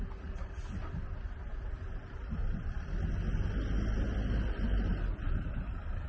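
Road traffic noise, with a truck passing close by as a low rumble that swells about three seconds in and eases off about five seconds in.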